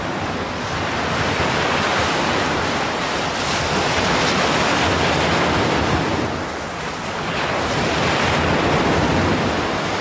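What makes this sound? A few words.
ocean waves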